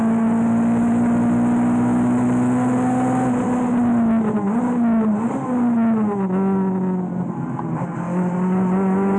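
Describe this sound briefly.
Engine of a race-prepared Toyota AE86, heard from inside the cabin during a lap of a circuit. It holds high revs, and the pitch drops and climbs again several times through gear changes and braking.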